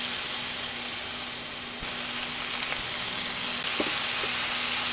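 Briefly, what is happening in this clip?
Pork belly, onion and garlic frying in oil in a nonstick pan.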